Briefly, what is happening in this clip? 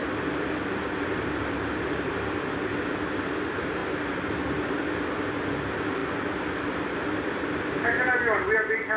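Steady hum and hiss inside an R62A subway car standing in a tunnel, its air conditioning and onboard equipment running.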